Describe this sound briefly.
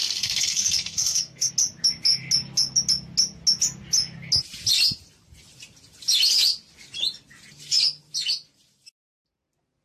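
Lovebirds calling with sharp, high chirps.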